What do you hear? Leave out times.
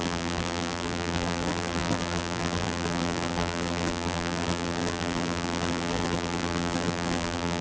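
Steady industrial din of a steel plant's billet casting line and cooling bed: a constant low hum under a broad hiss of machinery.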